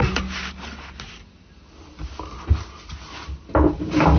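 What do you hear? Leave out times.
Hands handling plastic electrical boxes and wires on a wooden board.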